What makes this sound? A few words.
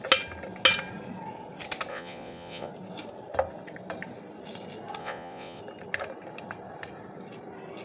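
kitchen knife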